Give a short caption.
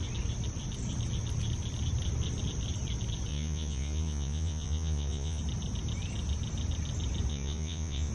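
Insects chirping in a fast, even pulse over a steady high-pitched insect drone, with a low rumble underneath.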